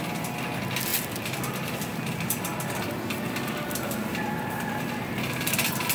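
Shopping cart rolling, its wheels rumbling steadily, with scattered crackles and clicks from the puffer coat's fabric rubbing against the microphone.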